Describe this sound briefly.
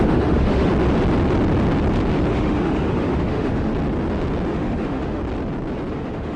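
Motorcycle riding at motorway speed, heard from a camera mounted on the bike: loud, steady wind rush on the microphone with the engine and tyre noise beneath.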